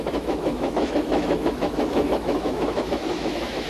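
A small train running along track, with a rapid, even rhythmic beat.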